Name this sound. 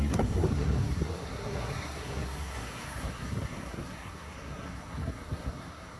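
wind noise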